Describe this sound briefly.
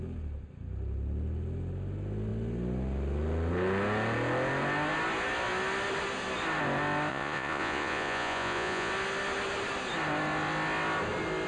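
Acura/Honda NSX 3.2-litre DOHC VTEC V6, heard from inside the engine bay under the rear glass.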